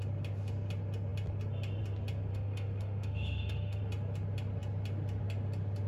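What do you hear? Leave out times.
Countertop electric oven running in fan mode: a steady low hum from the convection fan, with the mechanical timer ticking in a quick, even rhythm.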